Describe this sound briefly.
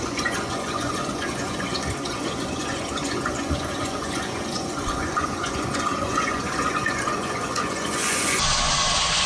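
Water running steadily from a bidet tap into the ceramic bowl.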